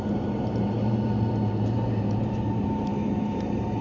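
A steady machine drone: a low hum with a higher whine held at one pitch, plus a few faint ticks.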